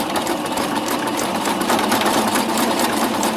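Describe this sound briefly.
Singer Starlet 6680 computerized home sewing machine running steadily, its needle going up and down in rapid, even strokes as it sews a decorative stretch stitch that feeds the fabric forward and back.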